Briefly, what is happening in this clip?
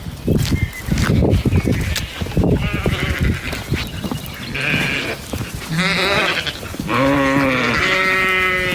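Zwartbles sheep bleating: a short bleat.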